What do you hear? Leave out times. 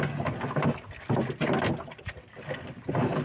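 Collapsible net crab traps being thrown over the side of a small wooden boat one after another: a busy, irregular run of splashes and knocks.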